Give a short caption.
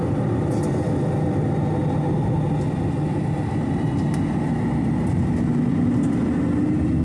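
Steady cabin noise of an Airbus A321, a loud drone of jet engines and airflow.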